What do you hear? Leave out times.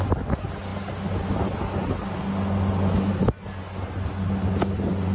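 Boat engine running at a steady low drone under way, with wind buffeting the microphone and water rushing along the hull and wake.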